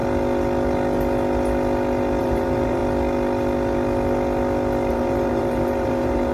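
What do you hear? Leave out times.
Aquarium pump running with a steady hum of several fixed tones over a low rumble.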